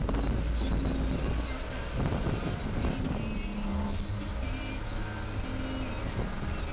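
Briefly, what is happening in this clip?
Mitsubishi Canter light truck's diesel engine running while the truck drives, heard from inside the cab.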